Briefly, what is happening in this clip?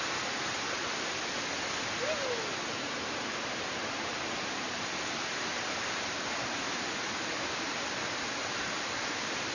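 Tall waterfall close by, a steady rush of falling water.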